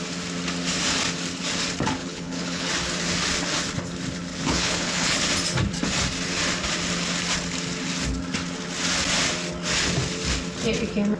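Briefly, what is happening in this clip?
A plastic bag crinkling and rustling as it is worked around a fuel oil filter canister, in irregular crackles over a steady low hum.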